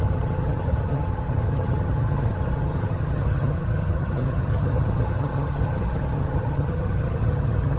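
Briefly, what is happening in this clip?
Volvo semi-truck on the move: a steady diesel engine drone and low road rumble, with an even hum and no change in pace.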